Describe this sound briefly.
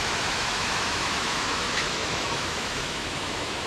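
Steady, even rush of water from Ramboda Falls, a 109 m waterfall.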